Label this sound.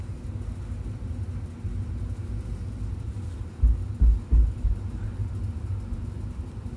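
saw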